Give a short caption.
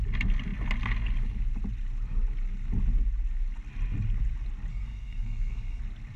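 Loud rushing water and wind buffeting the microphone as a Musto Skiff sailing dinghy planes along, with a steady low rumble and scattered knocks and splashes against the hull.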